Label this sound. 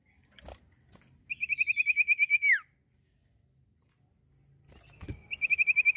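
iora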